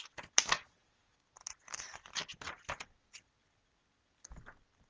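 Pages of a paper book being flipped, a run of short crisp rustles, with a low thump near the end.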